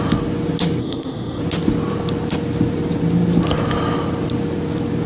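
Steel hook pick clicking and scraping against the pins inside an old brass Segal padlock held under light tension: small, sharp, irregularly spaced clicks, the loudest about half a second in.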